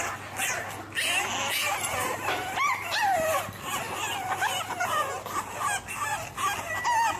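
French Bulldog puppies whining and yipping: many short, high calls that rise and fall, overlapping and coming in quick succession.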